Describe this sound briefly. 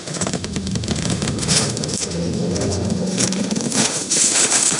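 Small workbench handling noises.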